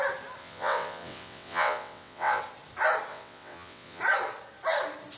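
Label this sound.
dog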